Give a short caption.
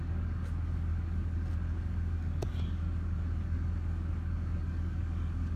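A vehicle engine running steadily at idle, heard from inside the cab.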